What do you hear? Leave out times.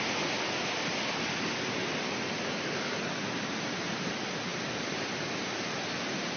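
Steady rush of water from a nearby waterfall, slowly growing a little fainter.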